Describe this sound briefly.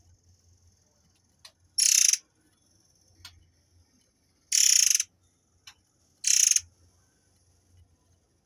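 Caged murai air (air mancur) songbird singing sharp, high-pitched 'tembakan' phrases.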